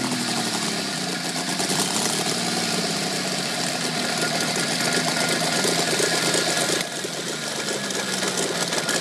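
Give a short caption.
Megola motorcycle's five-cylinder rotary engine, built into the front wheel, running and revving, its pitch rising and falling.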